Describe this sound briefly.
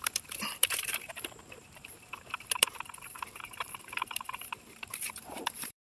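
Scattered sharp clicks and light knocks from hand work around the alternator's mounting bolt, over a faint steady high hiss.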